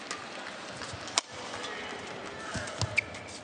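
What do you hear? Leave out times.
Badminton rally.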